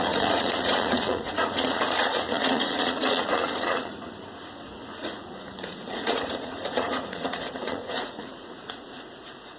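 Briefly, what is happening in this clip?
Paper crinkling and rustling as newspaper and soaked cardboard are handled and packed into a paper log press.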